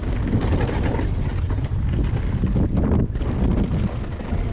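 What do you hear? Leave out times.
Wind rushing over the bike-mounted camera microphone, with the downhill mountain bike's tyres and frame rattling and clattering over a rough, rocky trail at speed.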